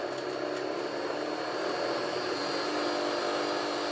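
Column drill press motor running on a frequency inverter while its speed is turned steadily up toward maximum. A steady machine hum and whine that grows slightly louder.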